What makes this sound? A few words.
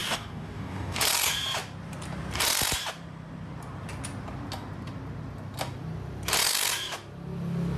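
power tool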